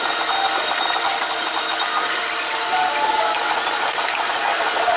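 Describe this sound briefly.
Hand tools working a coolant hose loose: scattered light clicks and clinks of locking pliers and a screwdriver on metal and plastic, over a steady hiss.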